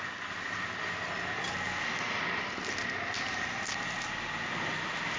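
Plastic photo-album pages being handled and turned over by hand, rustling, with a few light clicks, over a steady background hiss with a faint high hum.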